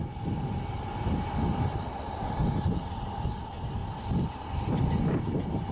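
Double Fairlie steam locomotive Merddin Emrys and its train rolling slowly toward the listener, wheels rumbling on the rails, with a steady high-pitched tone over the rumble.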